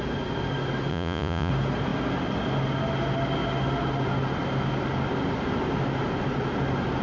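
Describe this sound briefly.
LA Metro E Line Kinki Sharyo P3010 light-rail train pulling out of the station, with a steady motor whine and wheel noise on the rails.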